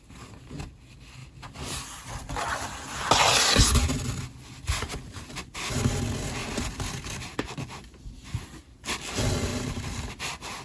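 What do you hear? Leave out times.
Linen bookbinding thread drawn through and around the folded paper signatures of a hand-sewn sketchbook, a rasping rub of thread against paper, with some paper handling. It comes in several separate pulls.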